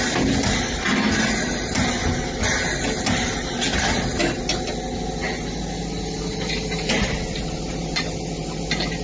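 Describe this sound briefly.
Steam locomotive 99 7241-5 hissing steadily while it is coupled to its coaches, with sharp metal knocks and clanks from the coupling gear and hoses.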